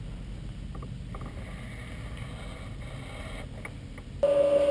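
A low steady rumble, then a little over four seconds in a loud, steady machine hum with a clear tone cuts in suddenly.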